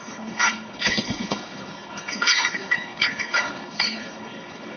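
Steel parts of a Posi Lock puller clinking and knocking against each other and the bench as the puller is taken apart. The sound is a string of sharp metallic clinks with brief ringing, bunched about a second in and again from about two to four seconds in.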